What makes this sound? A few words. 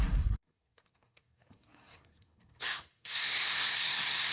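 cordless drill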